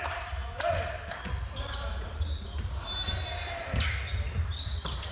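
Volleyball rally in a sports hall: the ball is struck by hands and arms several times, sharp slaps that echo in the hall, with sneakers squeaking on the wooden floor and players calling out.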